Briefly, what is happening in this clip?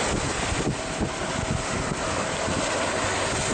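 Outboard motor of a small open motorboat running hard through rough, choppy water, its whine wavering up and down in pitch and growing louder, over a steady rush of wind on the microphone and breaking waves.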